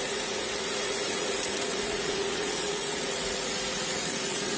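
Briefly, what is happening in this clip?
iRobot Roomba e5 robot vacuum running across a hard tile floor: a steady motor whine with a hiss.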